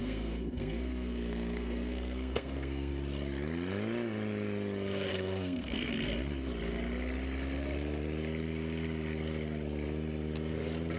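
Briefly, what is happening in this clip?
Mini derby truck's engine heard from inside the cab, running hard with the throttle working.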